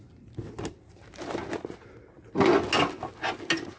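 Handling noise of a canvas carry bag being packed and picked up: scattered rustles and knocks, the loudest cluster about two and a half seconds in.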